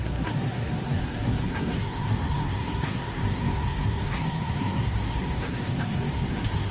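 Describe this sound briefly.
FK Group Universal 8 automatic fabric cutting machine running as it cuts through a stack of coated fabric layers.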